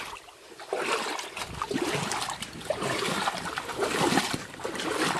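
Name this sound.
wading footsteps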